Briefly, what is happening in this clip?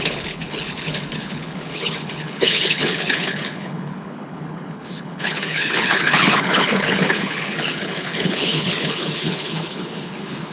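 Tamiya Super Clod Buster RC monster truck's twin Tamiya Super Sport TZ electric motors and gearboxes whirring under throttle as it drives over grass.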